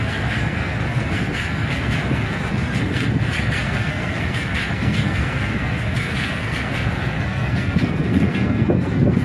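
Freight train of open coal wagons rolling steadily across a railway bridge: a continuous rumble of wheels on rails with many faint ticks mixed in.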